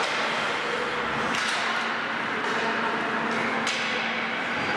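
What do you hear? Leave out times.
Ice hockey play: sticks and puck knocking and skate blades scraping on the ice, with several sharp knocks over a steady hum.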